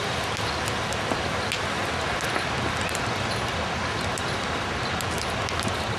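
Steady outdoor background rush with scattered sharp clicks and pops, the loudest about two seconds in.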